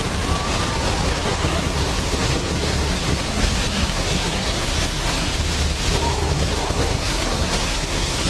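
Torrents of water from a theme-park flash-flood effect pouring down a rock canyon and splashing against the tram's windows: a loud, steady rush.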